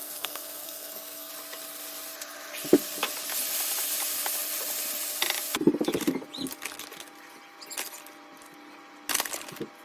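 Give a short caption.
Chicken and chopped vegetables sizzling in a frying pan, stirred with a wooden spatula that scrapes and knocks against the pan.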